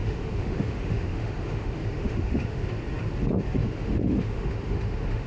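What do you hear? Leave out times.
Wind buffeting the microphone.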